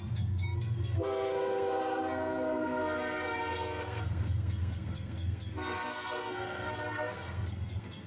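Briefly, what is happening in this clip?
Freight train's diesel locomotive sounding its horn in five blasts, the first and fourth long, as it approaches.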